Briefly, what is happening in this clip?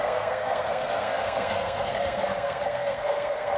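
Lionel O gauge diesel locomotive and freight train running on three-rail tubular track.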